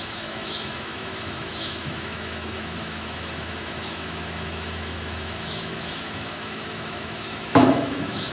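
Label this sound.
chirps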